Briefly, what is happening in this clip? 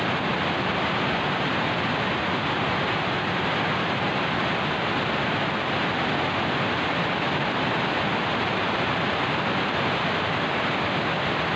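Steady rush of a swollen, muddy river flowing at a dam: an even, unbroken sound of running water.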